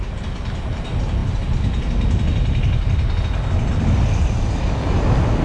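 A vehicle driving along a narrow forest road: a steady low rumble of road and wind noise, rising slightly about half a second in.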